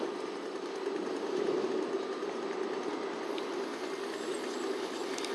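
Steady drone of distant city traffic, a continuous mid-pitched hum with a couple of faint ticks.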